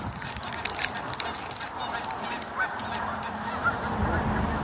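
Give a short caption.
Canada geese honking at close range, many short calls throughout.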